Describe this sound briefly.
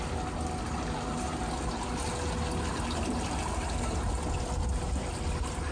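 Pool water running and trickling steadily at a children's swimming pool, with a faint steady hum and a low rumble underneath.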